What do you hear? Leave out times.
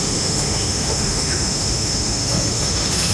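Steady high-pitched drone of insects.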